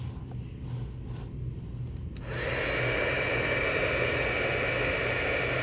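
Electric heat gun switched on about two seconds in, then running steadily: a rush of air with a high fan whine, shrinking heat-shrink tubing onto a wire. Before it comes on, only a low hum and a few faint handling ticks.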